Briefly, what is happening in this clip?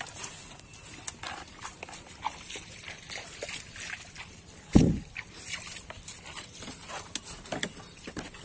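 Wet, squelching footsteps and light splashing on waterlogged grass beside a small fibreglass boat.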